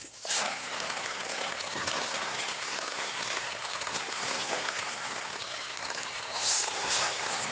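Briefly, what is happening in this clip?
Continuous splashing and trickling of pond water churned by a dense shoal of red tilapia crowding at the surface, with a few sharper, louder splashes among it.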